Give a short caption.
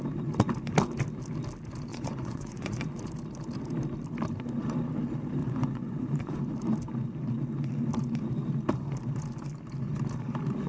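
Knobby mountain bike tyre rolling over a dirt trail, a steady rumbling with scattered rattles and knocks from the bike over bumps, picked up by a camera mounted by the front wheel.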